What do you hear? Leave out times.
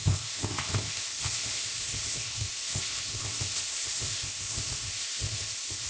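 King crab legs, onion, ginger and scallions sizzling in hot oil in a nonstick frying pan as they are stir-fried, with frequent knocks and scrapes of the spatula against the pan.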